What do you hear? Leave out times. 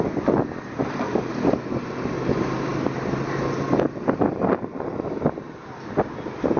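Motorcycle engine running while riding in traffic, with wind rushing and buffeting over the microphone.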